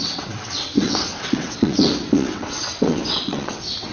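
Whiteboard marker squeaking on the board as a word is written: a string of short squeaks, one per stroke, starting about a second in.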